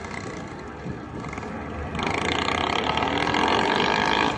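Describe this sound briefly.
Motorcycle engine running as the bike pulls away.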